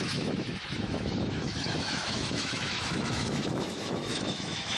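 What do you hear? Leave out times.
Turbine engine of a radio-controlled model jet flying past overhead.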